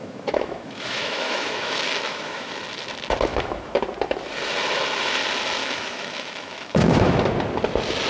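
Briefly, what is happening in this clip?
Aerial fireworks display.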